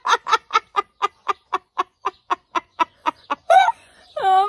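Hearty cackling laughter: an even run of short 'ha' pulses, about five a second, fading slightly. About four seconds in it breaks off into a long, wavering high-pitched laugh.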